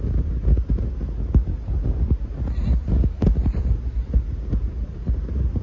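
Domestic cat purring close to the microphone: a low, steady throbbing. Soft, irregular rubbing noises come from fingers stroking its paw pads.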